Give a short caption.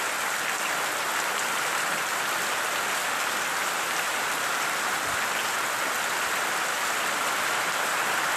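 Steady rain falling: an even hiss of many drops that never lets up.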